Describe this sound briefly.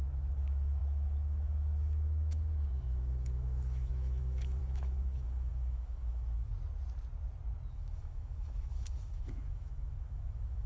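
Low, steady engine rumble of a motor vehicle.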